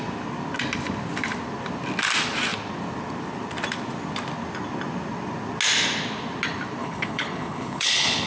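Hammer blows on a steel Red Head wedge anchor being driven into concrete through a floor guide: sharp metallic strikes a few seconds apart, each with a short ring, and two or three in quick succession near the end, with lighter taps and clinks between.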